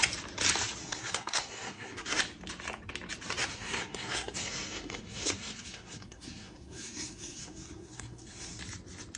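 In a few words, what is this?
baking paper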